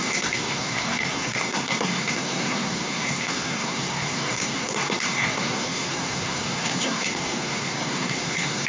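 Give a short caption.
A cat crunching dry kibble: irregular sharp crunches, often in quick clusters of several.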